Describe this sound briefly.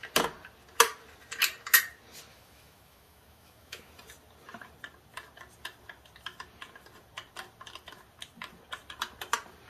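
Hand socket ratchet clicking in short irregular runs as the motorcycle's headlight bracket bolts are worked loose, with light metal clinks of tool and parts.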